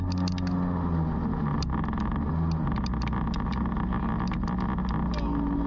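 Kingfisher jet boat's engine and water jet running steadily under way up a shallow river, with water rushing past the hull. Many short sharp ticks and clicks sound through it, and the engine note shifts about one and a half seconds in.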